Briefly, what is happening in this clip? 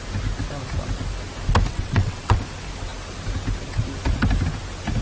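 Computer keyboard keys clicking in scattered, irregular strokes while code is typed, over a steady microphone hiss and low hum.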